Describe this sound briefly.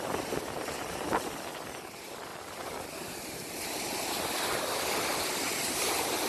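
Sea waves washing onto the beach, with wind on the microphone.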